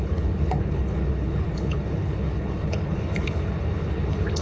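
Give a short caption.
Steady low rumbling drone with scattered water drips and small clicks over it, a dark ambient sound bed.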